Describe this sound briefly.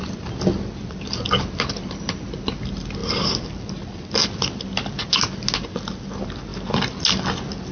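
A person chewing and biting, bread and meat gnawed off a duck bone, with scattered short smacks and crunches at irregular intervals.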